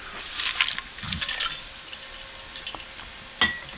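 A person drinking at close range: faint sips and swallows with small wet crackles in the first second and a half, then a single sharp click about three and a half seconds in.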